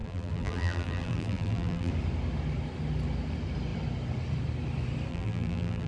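A motor vehicle running: a steady low engine drone with road noise.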